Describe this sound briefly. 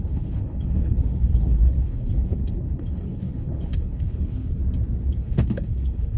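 Car on a wet road heard from inside the cabin: a low rumble of engine and tyres throughout. A regular ticking.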